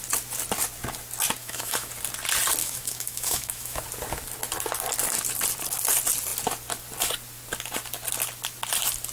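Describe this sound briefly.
2020-21 Panini Absolute Basketball card packs being handled and torn open: the wrappers crinkle and tear, and the cards are shuffled and set down. It makes a continuous run of sharp crackles and clicks.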